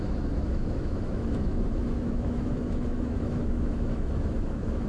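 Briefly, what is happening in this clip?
A car driving on the road: steady low road and tyre rumble with a faint steady hum.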